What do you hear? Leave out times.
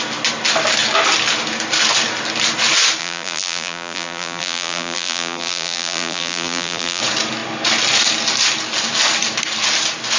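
Scattered light clinks and knocks of dishes and kitchen utensils on a hard counter, over a low steady hum.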